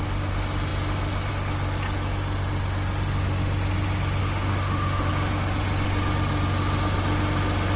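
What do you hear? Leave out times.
Audi RS5 Sportback's 2.9-litre twin-turbo V6 idling with a steady low hum.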